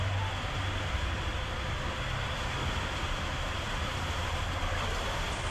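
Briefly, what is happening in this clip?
Rider sliding down an enclosed plastic tube waterslide: rushing water and the body skimming the tube make a loud, steady rushing noise with a deep rumble throughout.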